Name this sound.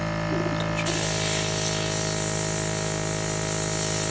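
air hiss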